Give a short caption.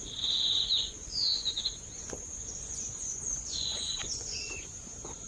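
Songbirds calling.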